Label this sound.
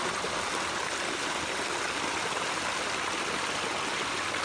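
stream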